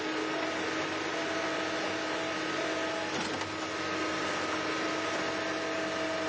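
NPK E203 skid-steer-mounted hydraulic hammer pounding concrete: rapid, continuous hammering over the skid steer's steady engine and hydraulic drone, which stops abruptly near the end.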